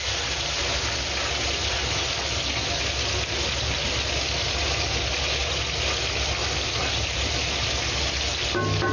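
Onion-and-spice masala thinned with water, bubbling and sizzling in a steel karahi over a gas flame, over a steady low hum. A short pitched sound comes in near the end.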